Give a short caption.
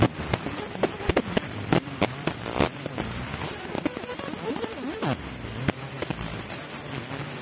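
50 W fiber laser marking stainless steel.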